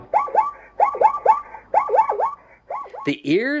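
Zebra calling: a quick run of short yelping barks, about four or five a second, each rising and then dropping in pitch. A narrator's voice starts near the end.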